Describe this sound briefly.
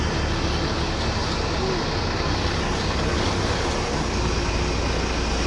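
Boat engine running steadily, heard from on board, with a strong low drone that does not change.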